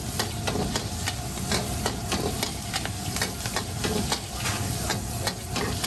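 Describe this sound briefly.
Metal spatula scraping and clacking rapidly against a steel wok as food is stir-fried and sizzles over a high gas flame, with a steady low rush from the burner underneath.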